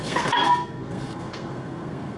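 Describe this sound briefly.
Hand-twisted spice grinder grinding seasoning.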